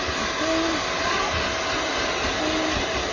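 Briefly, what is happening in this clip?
Hair dryer blowing steadily, drying a freshly bathed kitten's fur, with uneven low rumbling underneath.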